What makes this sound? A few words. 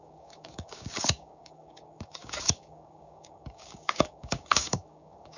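slime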